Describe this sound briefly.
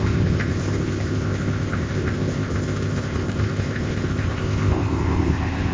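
Kubota DC35 rice combine harvester running steadily while cutting and threshing, a continuous low engine drone.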